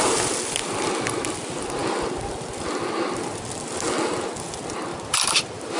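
Handling noise and rustling of dry grass at a close, body-held camera, with a few light clicks and a sharp double knock about five and a half seconds in.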